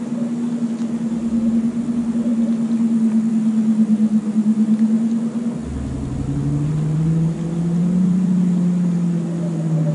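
A boat motor humming steadily, then dropping to a lower pitch about five and a half seconds in, where it slowly rises and falls.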